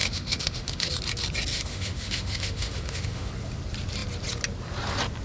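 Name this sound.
fillet knife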